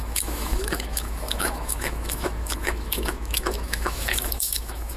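Close-up chewing of macadamia nuts: a run of sharp, irregular crunches and clicks.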